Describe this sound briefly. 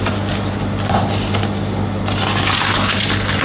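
Hardcover picture book being opened and its pages turned.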